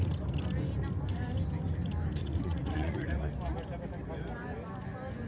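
Steady low rumble of a moving bus heard from inside the cabin, with people talking indistinctly over it.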